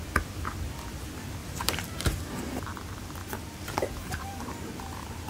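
A few faint, sharp clicks of steel tweezers and small metal parts against a watch movement as the chronograph works are handled and fitted, over a low steady hum.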